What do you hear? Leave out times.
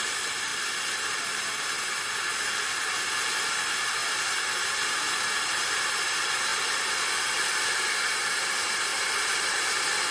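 Air rushing in through the opened vacuum port of a 0.7 T MRI magnet's vacuum jacket: a loud, steady hiss as the vacuum around the helium vessel is released.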